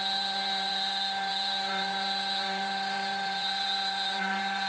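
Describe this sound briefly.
Wood router on a hand-guided copying rig running with a steady whine, its bit cutting into a pine board as the carriage is moved slowly along its linear rails.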